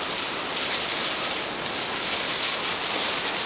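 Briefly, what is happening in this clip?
Steady rustling and swishing of dry grass stalks, with faint irregular crackles, as feet move through a dry field.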